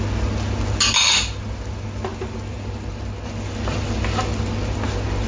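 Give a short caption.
Beef stock poured into a pan of frying beef and onions.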